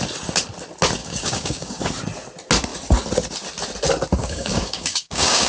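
Cardboard shipping box being opened by hand: flaps scraping and rubbing, with several sharp knocks, then a steady rasping noise near the end.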